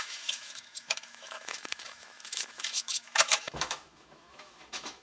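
Rustling and handling noise, then a cluster of sharp clicks about three and a half seconds in as a hotel room door's latch and lever handle are worked and the door opens.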